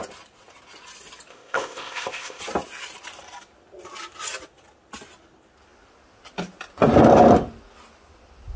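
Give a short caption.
Handling of a scoped rifle and shooting gear on a wooden bench: scattered clicks, knocks and rubbing.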